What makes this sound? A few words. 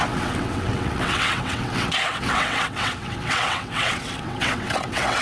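shovel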